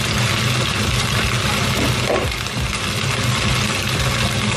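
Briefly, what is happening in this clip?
Marinated chicken pieces sizzling in hot oil in a nonstick pot, stirred with a wooden spatula.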